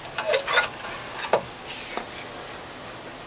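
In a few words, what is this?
telephone handset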